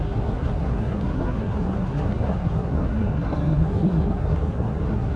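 Water gushing out of a culvert pipe into a rocky creek pool, a steady churning rush and splash.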